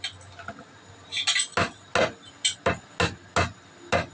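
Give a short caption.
Meat tenderizer mallet knocking on crab claws against a wooden cutting board to crack the shells: many sharp taps coming irregularly, some in quick runs.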